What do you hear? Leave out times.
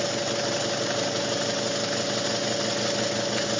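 Stuart S50 model steam engine running very fast on compressed air, a steady mechanical running sound.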